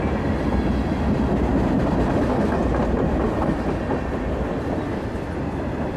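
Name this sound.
train horn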